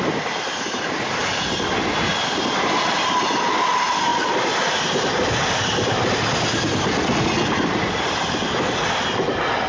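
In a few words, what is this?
freight train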